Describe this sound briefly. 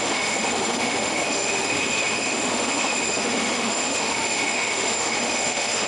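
PZL Mil Mi-2 helicopter hovering close to the ground, its twin turboshaft engines and rotor running steadily, with a steady high turbine whine over the rotor noise.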